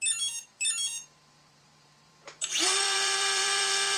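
Two short stepped beep sequences as the brushless speed controller arms. About 2.3 s in comes a click, then a Racerstar BR2207S 2500KV brushless outrunner motor spins up quickly to a steady high whine.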